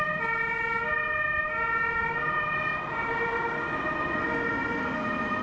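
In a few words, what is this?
siren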